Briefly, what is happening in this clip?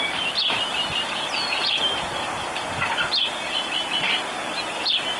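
Small birds chirping and calling at sunrise, a dawn chorus.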